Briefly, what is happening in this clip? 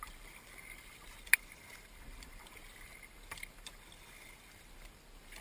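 Kayak paddles dipping into and dripping water as a tandem kayak glides on calm water, with light splashes and small clicks.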